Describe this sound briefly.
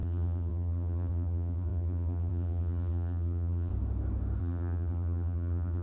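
Semolina-and-milk dough balls deep-frying in hot sunflower oil in an iron kadai: a steady bubbling sizzle over a constant low hum.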